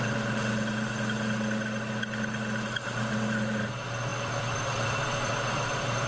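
Metal lathe running, its spindle turning a chucked workpiece with a steady machine hum. A higher steady tone sounds over the hum for the first four seconds, with a short break near three seconds in.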